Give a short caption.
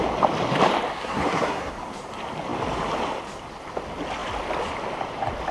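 Sea water washing and lapping close by, with wind buffeting the microphone.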